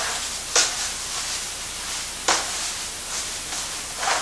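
Hands pressing and patting pizza dough on a floured metal pizza peel: three short taps, evenly spaced, over a faint room hiss.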